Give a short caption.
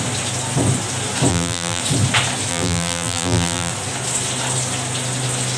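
Kitchen knife cutting through stacked pastry sheets on a wooden board. A few sharp taps of the blade on the board are heard.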